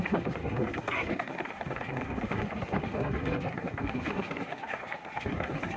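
Water splashing and rushing along the hull of a moving kayak, with wind buffeting the microphone: a steady, fairly loud wash with fine irregular crackle.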